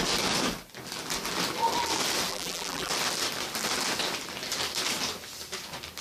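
Plastic mailer bag and a sealed plastic clothing wrap crinkling and rustling as they are handled and a wrapped sweatshirt is pulled out. The rustling is loudest in the first second and grows fainter toward the end.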